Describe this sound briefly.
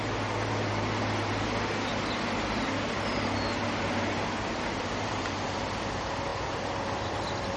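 Steady rushing roar of whitewater river rapids.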